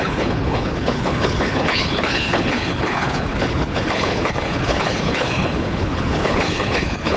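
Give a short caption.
Freight wagons of a long train rolling past close by: a steady rumble of steel wheels on rail with clickety-clack over the rail joints. Short high wheel squeals come through now and then.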